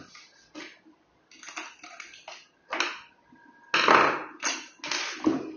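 Handling noise from a smart door lock's black interior body and lever handle being fitted against a mock door panel: a run of separate knocks, clatters and scrapes, loudest between about four and five and a half seconds in.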